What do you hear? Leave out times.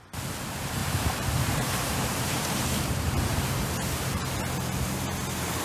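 Lake waves washing and breaking against an icy rocky shore, a steady rushing surf.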